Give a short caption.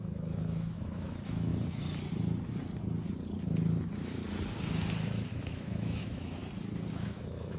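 Domestic cat purring steadily, with brief rustles now and then.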